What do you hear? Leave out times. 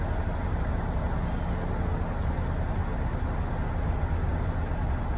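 A steady low rumble with no breaks, and a few faint short high chirps scattered through it.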